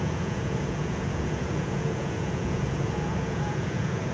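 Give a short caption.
Steady low rumble of a car ferry's engines running under way, mixed with the rush of water churning in its wake.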